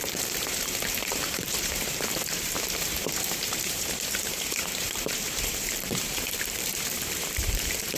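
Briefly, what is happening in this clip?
Steady rain falling, with many separate drops ticking sharply on a surface over an even hiss.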